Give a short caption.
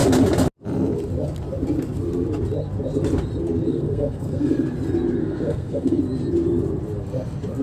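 Domestic pigeons cooing: a continual low, warbling coo.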